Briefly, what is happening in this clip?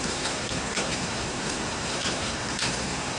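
Cardstock sliceform pieces being woven through their slots by hand: a handful of small, sharp clicks and ticks from card and fingernails at irregular moments, over a faint steady hiss.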